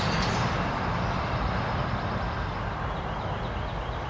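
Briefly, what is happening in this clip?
Distant engine noise of passing traffic.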